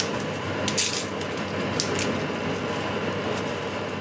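Short rustles and light clicks of a tea bag and its paper packaging being handled, a few times, over a steady background hiss.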